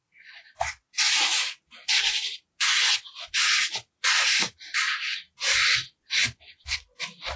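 Small blocks of kinetic sand rubbed and pressed into place as roof tiles: a run of short scratchy rubbing sounds about every two-thirds of a second, shorter and quicker near the end.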